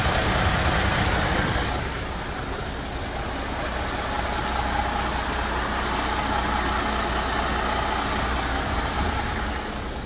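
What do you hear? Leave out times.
MAN TGX 480's D26 inline-six diesel engine idling steadily, with a heavy low rumble.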